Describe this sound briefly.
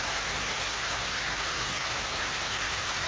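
Steady rain falling, an even hiss, over the low steady hum of a boat's engine.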